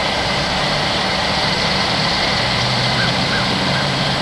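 Steady outdoor background of a distant traffic rumble with a low hum, and a few faint short high chirps in the second half.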